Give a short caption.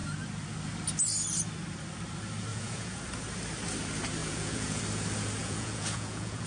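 Steady low engine hum.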